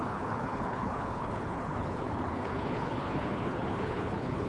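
Distant diesel locomotive engines, a steady low rumble and hum with no sharp events.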